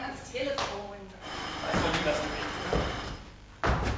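A telephone bell ringing for about two seconds in the middle, with actors' voices at the start and low thumps on the stage floor.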